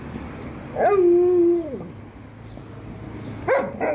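Alaskan Malamute vocalising at a puppy in warning over her ball. About a second in she gives one long call that starts high, holds steady and then drops away; near the end come two shorter, sharp calls that fall in pitch.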